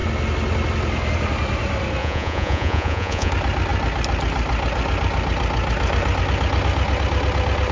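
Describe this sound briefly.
Władimirec T-25 tractor's two-cylinder air-cooled diesel running steadily while working a plough.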